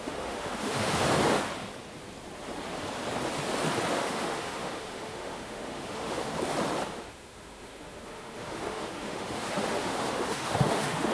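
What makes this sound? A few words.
ocean waves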